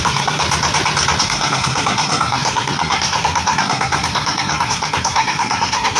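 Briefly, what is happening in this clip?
AMEC ZS-1125 single-cylinder diesel engine of a corn sheller running steadily with a fast, even beat.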